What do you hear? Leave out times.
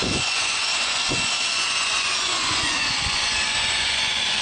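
Electric drill spinning an 800-grit sanding disc against a plastic headlight lens: a steady motor whine over the hiss of sandpaper rubbing.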